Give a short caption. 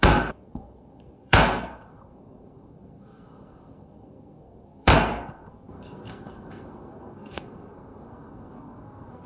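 Mallet striking a multi-prong pricking iron through leather on a work board: a light tap.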